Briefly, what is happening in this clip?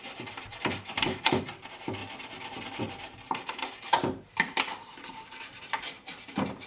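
Kitchen tap running into a stainless sink over a hard plastic toy castle being washed.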